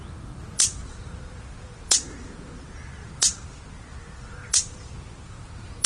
Anneville-Ambourville, France - Electric fence
In a pasture, electric fence has a problem and makes big electrical noises.